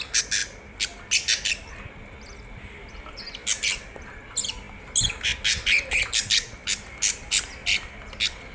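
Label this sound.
budgie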